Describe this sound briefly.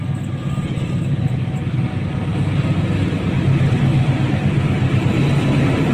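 A CC 206 diesel-electric locomotive hauling a passenger train approaches. Its engine rumble grows steadily louder as it nears.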